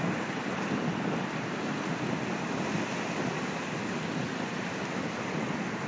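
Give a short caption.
Ocean surf breaking on a sand beach: a continuous wash of noise that swells and eases as successive waves come in and break.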